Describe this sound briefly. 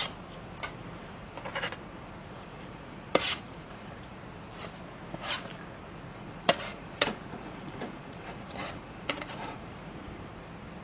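Metal tongs and a baking pan clacking against a plate as roasted Brussels sprouts are scraped off the pan and dropped onto it.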